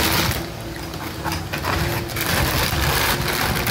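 Plastic bags around car speakers crinkling and rustling as they are handled and pressed into a foam-lined box, in several short bursts.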